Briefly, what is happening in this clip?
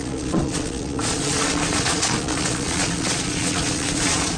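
Irregular light clicks and taps over a steady low hum.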